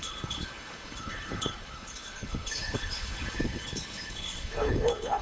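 Wind chimes ringing irregularly in gusty storm wind, with many thin, high tones struck and hanging on, over low wind rumble buffeting the microphone. A brief wavering cry rises and falls near the end.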